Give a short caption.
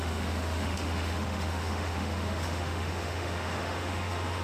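Motor vehicle engine idling with a steady low hum.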